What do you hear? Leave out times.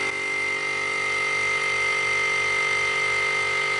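Refrigerator compressor, rebuilt as a homemade air compressor, running with a steady motor hum as it pumps up its tank.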